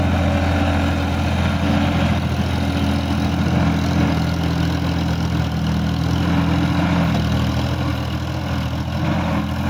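Sonalika DI-50 RX tractor's diesel engine running steadily under load while driving a rotary tiller through dry soil.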